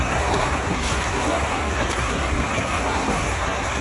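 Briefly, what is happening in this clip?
Steady rushing outdoor background noise with no clear pitch, broken by a few faint light ticks.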